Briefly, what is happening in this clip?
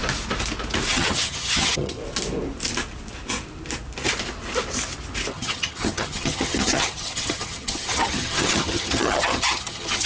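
Cardboard shipping box being opened and handled by hand: flaps and packing scraping, rustling and crinkling in a dense run of scratchy noises.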